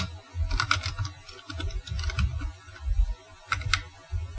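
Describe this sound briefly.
Computer keyboard being typed on, keystrokes clicking in short irregular runs over a low hum.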